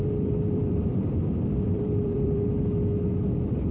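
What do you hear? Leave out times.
Steady roar of an airliner's jet engines and rushing air heard inside the passenger cabin during the descent to land.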